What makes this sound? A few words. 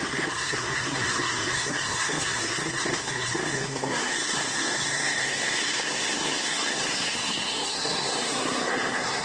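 scooter engine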